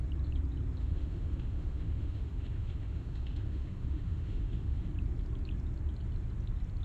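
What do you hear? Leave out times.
Small forest stream trickling over rocks into a shallow pool: a steady low rush of water with scattered small ticks of dripping.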